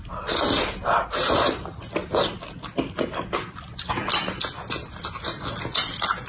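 Thick noodles slurped in a few long, hissing sucks, followed by wet chewing with many sharp lip-smacking clicks.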